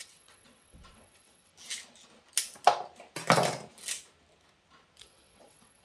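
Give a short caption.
Chef's knife working at the rubber band around a bunch of asparagus while the spears are handled: scattered small clicks and scrapes.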